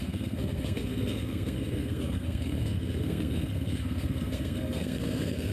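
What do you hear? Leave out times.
Trials motorcycle engine idling close to the microphone, a steady low putter. Another trials bike's engine rises and falls behind it at times.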